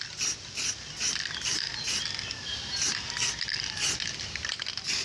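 Aerosol spray-paint can being handled and used: an irregular clicking rattle, typical of the mixing ball inside the can, with a few short hisses of spray.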